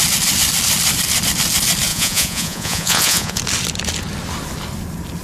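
Dry rustling and crinkling as rolled oat flakes and their packaging are handled and added to a dry groundbait mix. It is dense and busy for about three seconds, with one more burst just after, then dies down.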